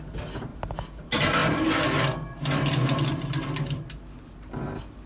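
A round metal cake pan pushed onto the wire rack of an electric oven, with metal scraping and rattling against the rack from about a second in until about three and a half seconds in. A few light clicks come just before it.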